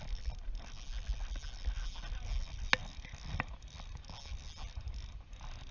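Nasci 1000 spinning reel being handled and cranked to wind in line, a run of light mechanical clicks with two sharp clicks a little past halfway. A low rumble of wind on the microphone runs underneath.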